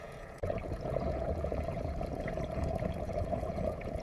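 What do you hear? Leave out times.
Underwater sound through a camera housing.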